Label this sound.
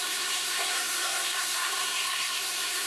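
router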